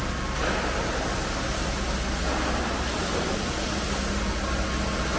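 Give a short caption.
City street traffic: a steady, loud low rumble of vehicle engines, with a running engine hum underneath.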